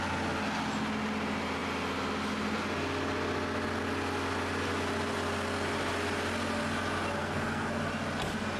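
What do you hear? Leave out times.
Car engine running through a freshly fitted sport exhaust, giving a steady exhaust note. The engine speed steps up and down a few times.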